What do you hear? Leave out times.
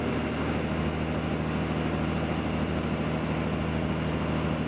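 Fishing boat's engine running steadily: a low, even drone with a thin high whine above it.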